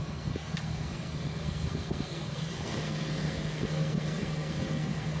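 Kubota tracked combine harvester's diesel engine running steadily as the machine crawls along a rutted dirt track, a steady low engine hum. Short clanks are heard about two seconds in and again about four seconds in.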